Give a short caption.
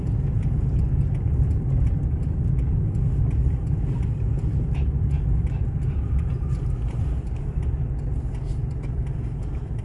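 Car engine and tyre noise heard from inside the cabin while driving.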